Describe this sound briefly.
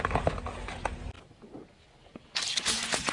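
A car tyre crushing a series of objects one after another.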